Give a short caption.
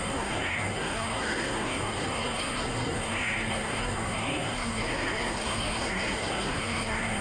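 Night chorus of crickets and other insects: a steady high-pitched trill.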